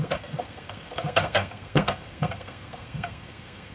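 Whiteboard marker writing on a whiteboard: a scatter of short, irregular clicks and taps as the tip strikes and lifts off the board, most of them in the first two and a half seconds.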